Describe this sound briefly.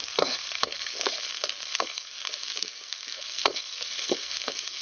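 Stir-frying in a steel wok: garlic, lemongrass and chili sizzle in hot oil with frequent sharp clicks and taps against the pan.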